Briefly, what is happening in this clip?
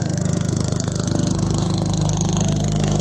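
A small engine running steadily, at an even speed, with a fast regular pulse.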